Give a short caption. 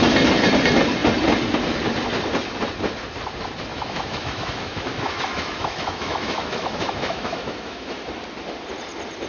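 E493 series two-car unit and EF64 electric locomotive passing close by, wheels clacking over rail joints.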